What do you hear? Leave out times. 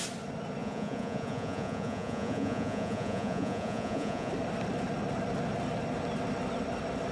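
EMD SD70ACe diesel-electric locomotive passing slowly at the head of a freight train, its diesel engine running with a steady drone.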